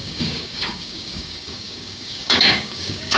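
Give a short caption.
A cloth being rubbed over a gas stove's top by hand, giving several short scuffs and knocks with quiet gaps between them.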